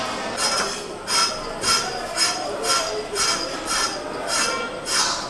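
Knife blade scraping the skin off a pointed gourd (potol), in short, even strokes about two a second, each with a thin squeaky edge.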